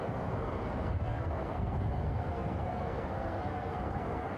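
A steady engine drone with a low rumble that swells briefly about one and a half seconds in.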